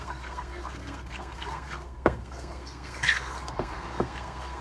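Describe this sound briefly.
Wooden spatula stirring thick pancake batter in a metal saucepan: a soft, steady scraping, with a few sharp knocks of the spatula against the pan.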